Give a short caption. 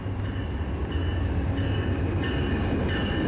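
Amtrak passenger train led by a GE Genesis diesel locomotive passing at speed: the locomotive's low engine hum as it arrives.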